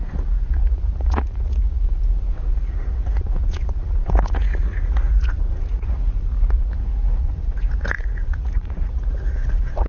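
Close-miked eating sounds: wet smacking and chewing of a soft chocolate dessert spooned from a plastic cup, with scattered sharp clicks of the spoon and mouth, over a steady low hum that cuts off near the end.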